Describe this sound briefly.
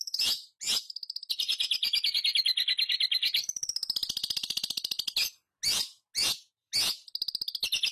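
Long-tailed shrike (pentet) singing.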